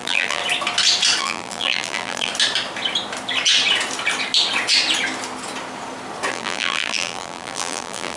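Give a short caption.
Pet budgerigars chirping in short bursts, with wings flapping.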